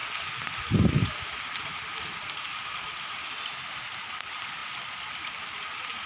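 Steady hiss of rain falling, with a brief low buffet of wind on the microphone about a second in.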